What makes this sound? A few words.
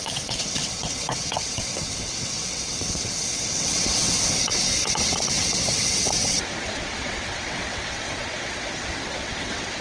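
knife chopping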